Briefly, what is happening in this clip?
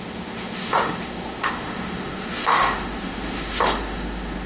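Knife slicing a yellow summer squash lengthwise into thin slices, each stroke ending in a sharp knock of the blade on the cutting board: about seven knocks at uneven intervals.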